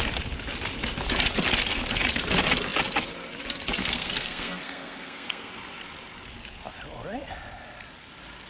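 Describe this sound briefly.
Mountain bike ridden over a rooty dirt track.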